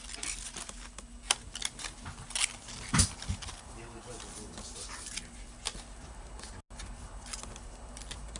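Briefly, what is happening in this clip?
Small objects being handled close to the microphone: scattered clicks and knocks, a few louder ones, over a steady low hum.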